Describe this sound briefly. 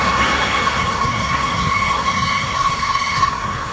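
Distant steam locomotive whistle from a rack railway train.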